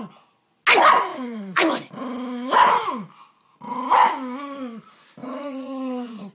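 Miniature Pinscher growling and barking over his bone, guarding it. About five bouts, each opening with a sharp bark and trailing off into a falling growl.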